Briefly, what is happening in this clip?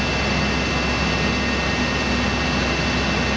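A large lathe turning a big steel shaft: a steady machine hiss and hum with a thin, high whine on top.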